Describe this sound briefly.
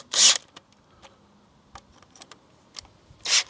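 Ratchet handle on a socket extension clicking in short quick runs as the clutch slave cylinder bolts are tightened a little at a time.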